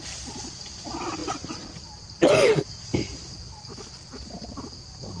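A short, loud animal call about two seconds in, with softer brief calls before and after it, over a steady high-pitched hiss.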